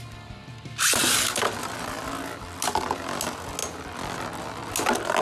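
Beyblade Burst spinning tops in a plastic stadium: a second top is launched in with a loud rush about a second in. Then the two tops spin and clack against each other several times, ending in a long loud clash near the end.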